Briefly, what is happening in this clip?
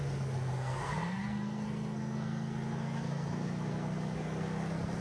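A Mercedes-Benz car's engine, heard from inside the cabin on a race track.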